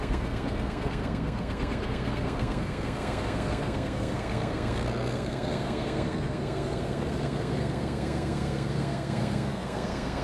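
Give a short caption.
Heavy diesel engine of a KZKT-7428 tractor truck running under load as it pulls a loaded lowboy trailer past and away.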